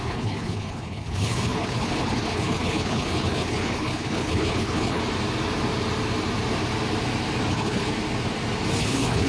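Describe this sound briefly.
Chevrolet C10 pickup's factory 350 small-block V8 running, heard from inside the cab.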